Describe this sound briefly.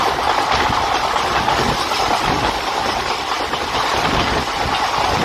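Passenger train running at speed, heard from on board a coach: a steady rumble and rush with the frequent clatter and knocks of the wheels on the track.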